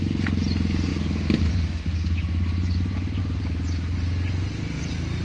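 An engine running steadily with a low, fast-pulsing rumble, plus a couple of light knocks.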